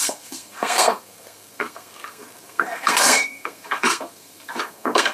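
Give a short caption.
Kitchen handling sounds while quiche pastry is trimmed and pressed into a dish: irregular clicks, knocks and clatter of a knife, chopping board and dish, with a few longer scraping rasps.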